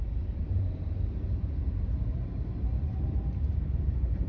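Steady low rumble of a car driving in traffic, heard from inside the cabin, with one sharp click near the end.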